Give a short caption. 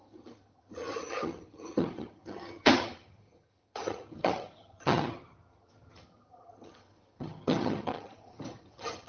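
Irregular knocks, clunks and scraping of metal parts as a small OHV engine and a car gearbox are shifted on a steel workbench and pushed together, the engine's clutch drum going into the gearbox bellhousing.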